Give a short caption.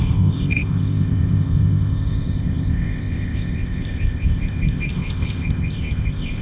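Steady low rumble of wind on the microphone, with the faint whine of the E-flite Air Tractor RC plane's electric motor flying overhead.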